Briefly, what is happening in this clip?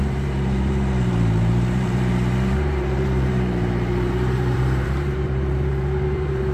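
Heavy construction-machine engine running steadily, its pitch dipping briefly a few times as if loaded.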